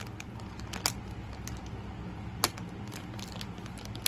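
Light handling noise: a few scattered clicks and taps of small objects, the loudest about two and a half seconds in, over a steady low hum.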